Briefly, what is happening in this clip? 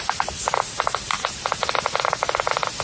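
Frog calling faintly from the swamp edge.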